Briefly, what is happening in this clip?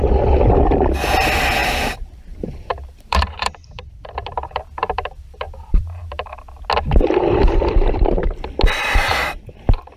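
A scuba diver breathing through a regulator, heard underwater.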